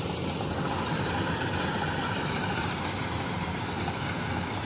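Engines of tracked rice-harvest machinery running steadily, with no change in pitch or load.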